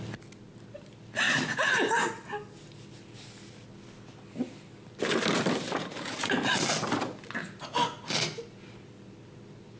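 Paper crinkling and rustling in two spells as a folded sheet is handled and opened out, mixed with a woman's quiet, breathy sobs.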